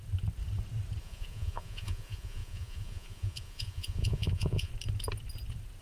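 Low, uneven rumble of wind and handling noise on a handheld camera's microphone. Near the middle, a quick run of about ten light clicks comes over it.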